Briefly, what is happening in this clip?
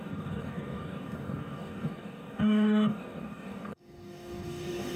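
CNC machine noise while the bit is lowered onto a touch-off plate.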